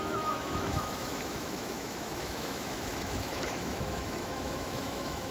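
Swollen, muddy flood river rushing fast past the bank, a steady noise of churning water.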